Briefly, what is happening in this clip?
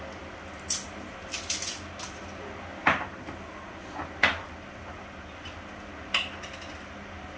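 Kitchen clatter: several sharp knocks and clinks of dishes, pots or utensils being handled.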